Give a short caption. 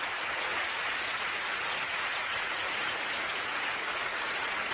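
Audience applauding steadily, a dense even clapping that does not let up.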